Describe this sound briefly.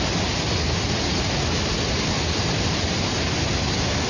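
Mountain stream rushing over rocky cascades: a steady hiss of running water.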